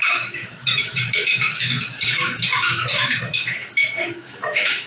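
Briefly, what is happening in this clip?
A cooking utensil scraping and knocking against a pot or pan on the stove: a run of irregular clinks and scrapes.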